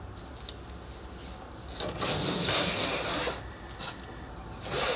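Plastic cutting mat being slid and turned on a tabletop: two stretches of scraping, one starting about two seconds in and a shorter one near the end.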